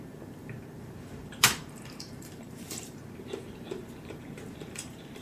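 A person quietly chewing a mouthful of stir-fry noodles, with small wet mouth clicks and smacks. One sharper click comes about one and a half seconds in.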